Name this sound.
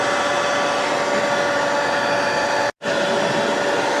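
heat gun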